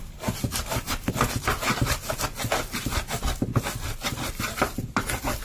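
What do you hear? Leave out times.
Stone pestle grinding and crushing garlic, shallots and candlenuts into a spice paste on a clay mortar (ulekan on cobek): a quick, irregular run of rubbing scrapes and small knocks.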